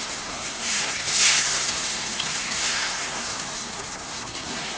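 Cucumber thalipeeth batter and the water on the cook's hand sizzling on a hot tawa as the hand pats and spreads the batter thin. The hiss is steady, swelling louder twice, about one and a half seconds in and again about three seconds in.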